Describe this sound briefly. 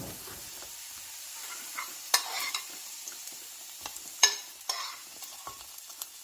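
Hot oil tempering of fried onions, dried chillies and curry leaves being scraped from a frying pan into a pot of coconut-milk cassava curry, with a light sizzle and a few sharp spoon knocks against the pans.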